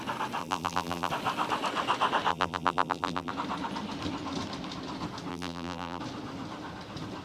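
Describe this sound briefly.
Bachmann OO-gauge Jubilee model locomotive's DCC sound decoder playing a steam locomotive sound file through its small onboard speaker: a rapid, steady chuffing beat as the train runs.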